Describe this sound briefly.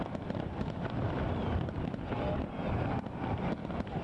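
Fireworks display: many aerial shells bursting in quick succession, their bangs and crackle running together into a continuous loud barrage.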